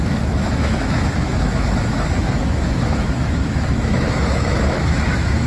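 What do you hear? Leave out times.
Outdoor sound from news footage of a church engulfed in flames at night: a steady, low rushing noise from the large fire and the scene around it, with no voices.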